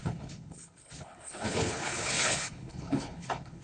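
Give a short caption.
Clothes and household items being handled: a scatter of light clicks and knocks.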